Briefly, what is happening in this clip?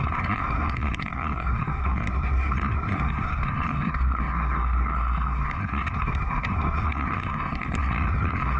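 Four-wheeler (ATV) engine running steadily as the machine is ridden along.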